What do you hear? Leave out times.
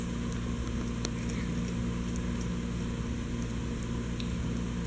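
Chihuahua puppy gnawing on a knotted rawhide chew: scattered faint clicks of teeth on the chew, over a steady low hum.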